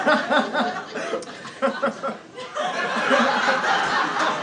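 An audience laughing and chuckling, with the laughter spreading wider about halfway through.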